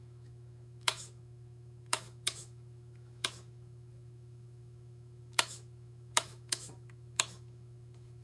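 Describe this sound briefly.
Sharp clicks and clacks as the switches are hit on a radio transmitter working the suspension of a radio-controlled 1957 Chevrolet Bel Air lowrider model.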